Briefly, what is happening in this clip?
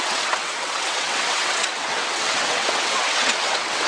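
Rushing river water around an inflatable raft running rapids: a steady rush of whitewater with a few faint splashes.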